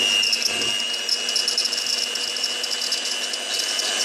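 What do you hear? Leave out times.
DeLonghi electric hand mixer running steadily, its beaters whisking cake batter in a bowl.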